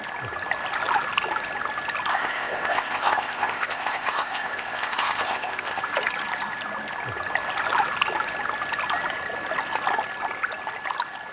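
River water trickling and splashing around a small boat moving through the water, a busy wash of small irregular splashes with a faint steady high tone behind it; it fades out near the end.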